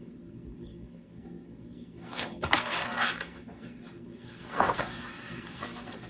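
Pages of a hardcover picture book being turned and the book handled: soft paper rustles about two seconds in and again near five seconds, over quiet room tone.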